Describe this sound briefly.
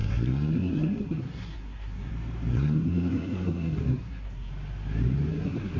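Ford GT-X1's supercharged 5.4-litre V8 being blipped.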